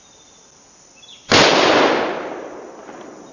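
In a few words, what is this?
rifle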